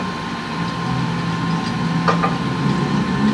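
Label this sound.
hum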